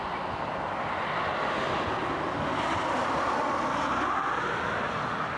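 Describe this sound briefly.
Two IAE V2522-A5 turbofan engines of a British Airways Airbus A319 running at taxi power as the airliner rolls past.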